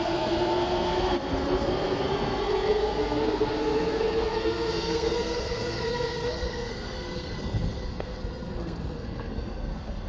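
A Keihin-Tohoku line E233-series electric train pulling out of the station. Its traction motors whine in several tones that rise together in pitch as it accelerates, and the sound eases off in the second half as the train draws away.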